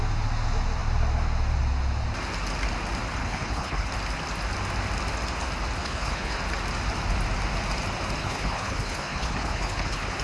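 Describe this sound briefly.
Steady rain falling on wet pavement, with a low rumble underneath.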